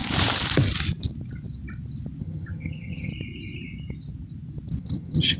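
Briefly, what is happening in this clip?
Insects chirping in a steady high, pulsing trill.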